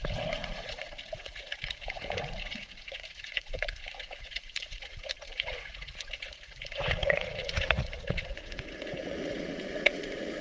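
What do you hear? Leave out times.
Muffled underwater sound picked up by a GoPro HERO4 Silver in its waterproof housing: water moving and gurgling around the camera.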